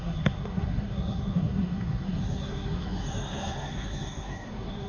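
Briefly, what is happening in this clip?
Electric motor and propeller of a Hobbyzone Sport Cub S RC plane in flight: a thin whine that drifts up and down in pitch and swells and fades as the plane circles, over a steady low rumble.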